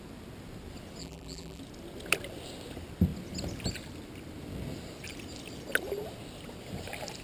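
Paddling a skin-on-frame canoe: paddle strokes and water lapping, with a few sharp knocks of the paddle against the boat, the loudest a low thump about three seconds in.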